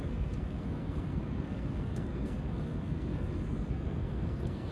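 Jet airliner cabin noise heard from a window seat beside the wing: the turbofan engines and rushing air make a steady, low, even noise.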